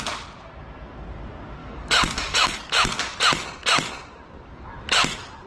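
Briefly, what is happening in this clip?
Airsoft rifle firing seven single shots, each a sharp snap.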